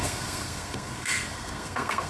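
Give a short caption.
Scattered clicks and knocks of a cool-shirt cooler unit being handled and set in place in a car.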